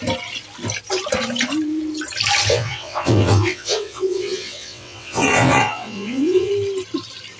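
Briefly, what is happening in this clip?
Water splashing into a stainless steel kitchen sink in bursts, with knocks and short squeaks from a metal cooking pot being handled.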